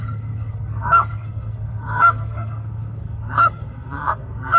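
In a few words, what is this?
goose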